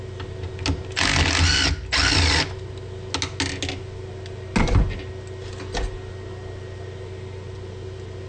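Cordless drill whirring in two short runs on the clamp screws of a mill-vise fixture. Then light metal clicks and a knock as the machined parts are handled in the fixture.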